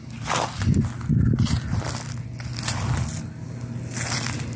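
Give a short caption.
A sneaker stepping on and crushing dry leaves on grass.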